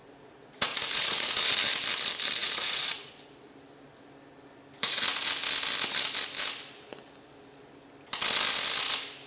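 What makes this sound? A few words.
welder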